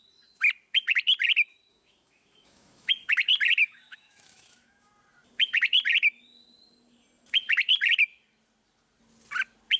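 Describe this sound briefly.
Red-whiskered bulbul singing.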